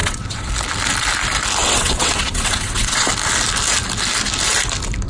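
Tissue paper being unwrapped by hand, crinkling in irregular rustles.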